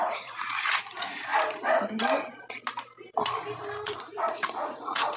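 Animal-like vocal noises mixed with sharp clicks of plastic toy figures knocking on a tile floor, the loudest click near the end.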